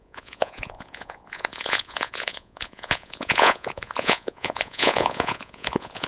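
Trading card pack wrapper being torn open and crinkled by hand, a run of crackly tearing and crumpling that stops about two-thirds of the way through.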